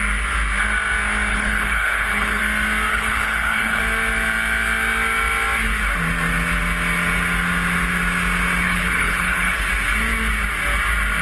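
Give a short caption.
BMW 318is rally car's four-cylinder engine running hard at speed on a tarmac stage, heard from a bonnet-mounted camera. The revs drop and climb back up several times as the car lifts off and accelerates between corners.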